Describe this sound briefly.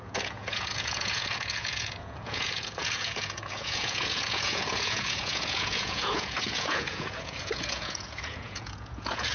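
Battery-powered treat ball rolling and knocking about on a concrete path as a dog noses it along: hard plastic clicks and clatters, with dry treats rattling inside.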